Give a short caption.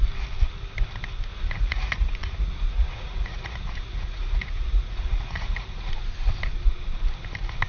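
Bicycle riding noise: a steady low wind rumble on the microphone.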